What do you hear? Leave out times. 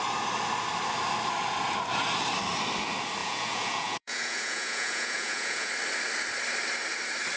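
Handheld hair dryer running steadily, blowing hot air into a refrigerator's freezer vents to melt the ice built up in them.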